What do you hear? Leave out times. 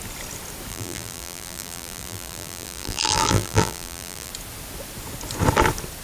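Octopus lure rig knocking and scraping on seabed rocks, heard underwater through an action camera's waterproof case.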